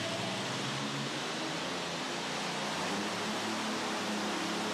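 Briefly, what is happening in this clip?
Multi-engine Light Modified pulling tractor, Green Monster V, running its supercharged engines hard as it takes up the chain and pulls the sled, the noise building steadily louder.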